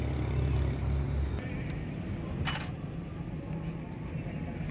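Low, steady rumble of a nearby motor vehicle's engine that drops away about one and a half seconds in, with a single sharp click a little past the middle.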